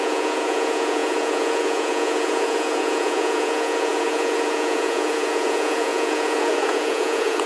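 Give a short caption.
Steady machinery drone: a constant hum of several held tones over a hiss.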